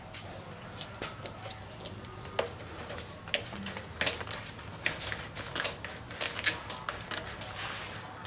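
Irregular light clicks and taps, growing busier partway through, as hands push and twist a rubber Oxford heated grip onto a motorcycle handlebar.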